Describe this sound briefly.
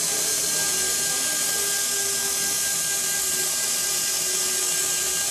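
Spindle of a small CNC router, rated 1.5 kW at 24,000 rpm, running steadily while its bit carves a relief pattern into a fibreboard panel: a loud hiss with a steady whine whose pitch wavers slightly as it cuts.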